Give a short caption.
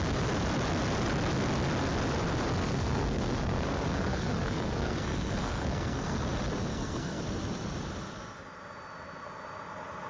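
Small model jet turbine heard from on board the RC jet, with rushing air noise.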